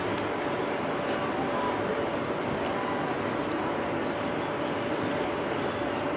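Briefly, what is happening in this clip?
Steady room hiss and a faint hum, with a few faint clicks and squelches from gloved hands mixing raw prawns into an egg-batter and chili-powder marinade in a ceramic dish.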